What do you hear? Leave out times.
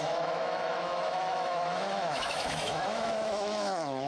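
Rally cars at full throttle on a gravel special stage, three passes cut one after another.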